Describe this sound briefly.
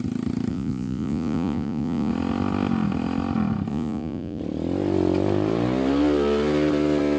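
Dirt bike engines revving up and down again and again as the bikes work up a muddy trail.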